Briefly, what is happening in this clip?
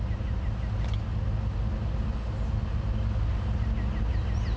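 Freight train passing close by, its covered hoppers and tank cars rumbling and clattering over the rails.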